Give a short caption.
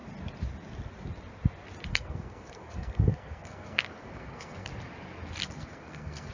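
Light footsteps scuffing and clicking on bare granite, irregular and scattered, over a low steady rumble.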